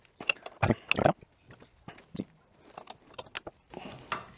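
Irregular metallic clicks and short scrapes of wrenches working a drive shaft puller's forcing screw, drawing the CV axle through the rear wheel hub and bearing without hammering. A cluster of louder clicks comes about a second in.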